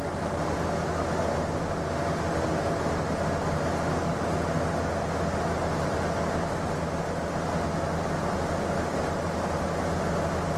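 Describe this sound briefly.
Scania N230UD double-decker bus's five-cylinder diesel engine pulling hard at a steady pitch, heard inside the bus along with road noise.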